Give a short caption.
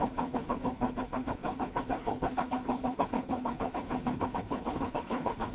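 Narrow-gauge steam tank locomotive No. 7 'Tom Rolt' running along the line, heard from on the engine itself: a steady, fast, even beat over a constant low hum, with a little steam hiss.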